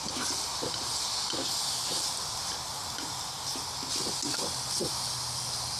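Diced beef frying gently in oil in a pan: a faint steady sizzle, kept low to seal the meat slowly, with scattered small pops and clicks.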